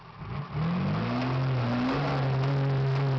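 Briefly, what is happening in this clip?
An off-road 4x4's diesel engine revving hard in repeated bursts.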